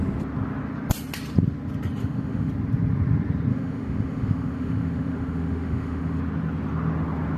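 Slingshot being shot: its rubber bands released with a couple of sharp snaps about a second in, over a steady low background rumble.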